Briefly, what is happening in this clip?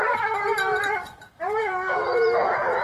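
A pack of Petit Bleu de Gascogne hounds giving tongue on a wild boar's line.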